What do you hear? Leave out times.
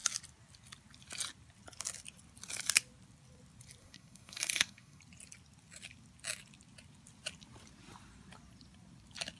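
Siberian husky gnawing on a raw steak bone.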